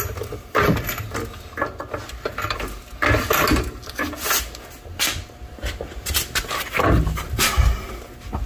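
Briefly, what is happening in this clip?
Irregular metal clunks, knocks and scraping from hands-on work at a pickup's front suspension, as a floor jack raises the lower control arm and the lower ball joint is worked back into the steering knuckle.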